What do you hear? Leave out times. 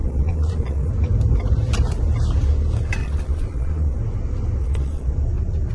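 Low, steady rumble of a Ford car driving, heard inside the cabin, with scattered light clicks and creaks at irregular moments.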